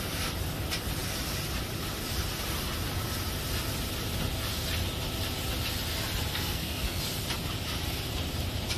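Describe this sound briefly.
Concrete pump running with a steady rumble and hiss while wet concrete is placed through its hose.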